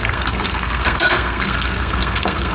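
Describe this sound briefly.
Thick chicken stew simmering and spattering in a pan on a gas burner while a wooden spatula stirs it, with small crackles throughout.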